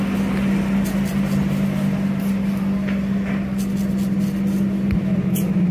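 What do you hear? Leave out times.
Straight razor scraping short hair off the nape.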